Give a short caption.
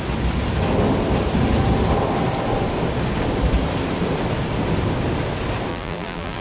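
Heavy tropical rain pouring steadily, with three long rolls of thunder.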